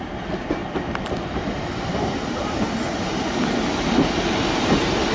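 Class 150 Sprinter diesel multiple unit pulling slowly into the platform, its engine and wheel noise growing louder as it comes alongside, with a few sharp wheel clicks on the rail joints.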